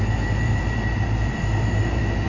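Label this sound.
ambient drone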